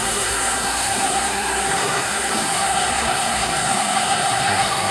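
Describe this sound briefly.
A pressure-swing-adsorption oxygen plant with Elgi compressors running: a steady machine hum and whine over a hiss.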